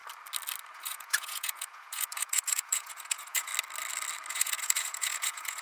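Small steel helical pinion gears of a 2000 Acura Integra Type R helical limited-slip differential clicking and scraping against each other and the case as they are fitted back into their pockets by hand: a quick, irregular run of light metallic ticks and rattles.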